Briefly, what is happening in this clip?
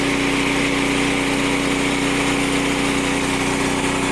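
Frontier OS23 portable bandsaw mill running steadily, its small petrol engine turning the band blade as the blade cuts through a log under the operator's push.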